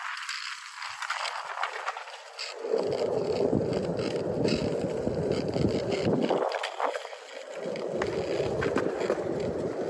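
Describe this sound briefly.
Skateboard wheels rolling over skatepark concrete.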